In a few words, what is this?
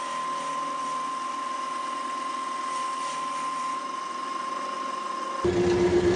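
wood lathe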